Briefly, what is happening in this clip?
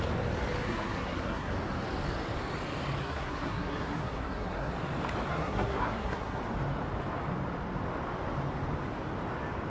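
Steady city street traffic: the even rumble of passing cars and buses.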